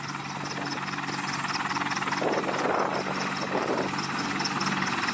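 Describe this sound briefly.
Boeing AH-64E Apache attack helicopter running on the ground, its twin turboshaft engines and turning rotors making a steady whine and rotor noise.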